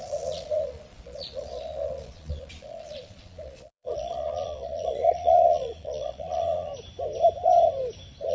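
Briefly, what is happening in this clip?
Spotted doves cooing, one low coo after another with hardly a pause.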